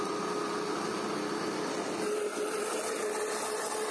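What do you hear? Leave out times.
Countertop electric blender running steadily, mixing a thin batter of milk, eggs, oil, butter and yeast.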